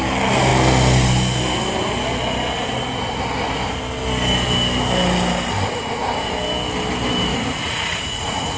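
Funcopter electric RC helicopter in flight: the rotor hum shifts up and down in pitch as it manoeuvres, over a steady high-pitched whine. The hum is loudest about half a second in.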